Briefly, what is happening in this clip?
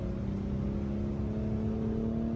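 Steady low road and engine rumble of a vehicle driving on a highway, heard from inside the cabin.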